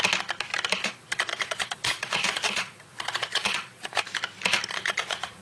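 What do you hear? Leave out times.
Fast typing on a custom mechanical keyboard fitted with unlubed Dragon Fruit linear switches: a dense, continuous run of key clacks broken by a few brief pauses.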